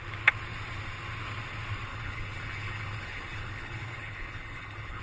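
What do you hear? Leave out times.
Mountain bike riding fast over a dirt forest trail: a steady rush of wind on the microphone over the rolling of the tyres.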